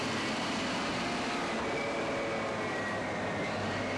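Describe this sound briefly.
Diesel engine of a Caterpillar 777 off-highway haul truck running as it drives across the quarry floor, its pitch rising and falling with the throttle and a steady higher whine on top.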